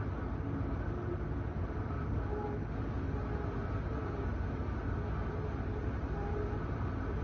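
Wood-Mizer band sawmill's engine running steadily at idle, a low, even rumble with no cutting.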